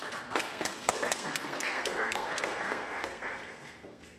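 Audience applauding: a short round of clapping that dies away about three and a half seconds in.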